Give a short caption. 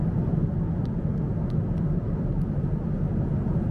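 Cabin noise of a Boeing 777-200 airliner in cruise: a steady, even low rumble that does not change.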